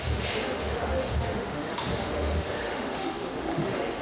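Handheld microphone handling noise: a run of low bumps and thuds as the mic is moved about, with one sharp click about two seconds in.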